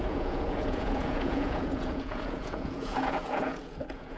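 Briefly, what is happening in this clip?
Mountain bike ridden hard along a dirt singletrack: tyres rolling and rattling over the trail with wind rumble on the microphone and a steady low hum throughout.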